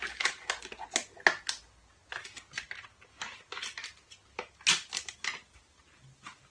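Irregular crisp clicks and crinkles of plastic food packaging being handled and opened. They stop about five and a half seconds in.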